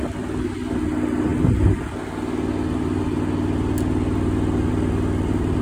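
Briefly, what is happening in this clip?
An engine running steadily at idle, with a few knocks and rustles of branches being moved.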